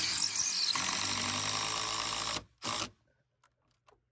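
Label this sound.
impact driver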